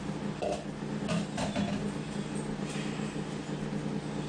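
A few sharp knocks and clatters of kitchenware being handled, the loudest about half a second in, over a steady low hum.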